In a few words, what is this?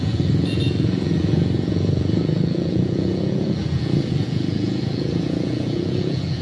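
motorcycle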